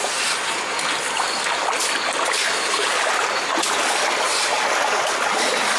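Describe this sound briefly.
Water running and splashing, with many small sharp splashes over a steady rush.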